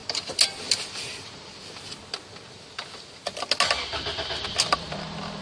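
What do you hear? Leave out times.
Scattered, irregular sharp ticks and taps, like water drops left by the rinse falling onto the car's roof and windshield.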